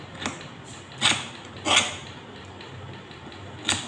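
Glass cutter scoring a round mineral-glass spectacle lens by hand, four short scratching strokes, the loudest at about a half and one and a half seconds in and again near the end.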